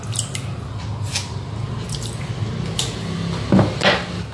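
Cut potato cubes being stirred and rinsed in cold water in a glass bowl with a plastic spoon to wash off the starch: light wet swishing with scattered small clicks, and two sharper knocks near the end.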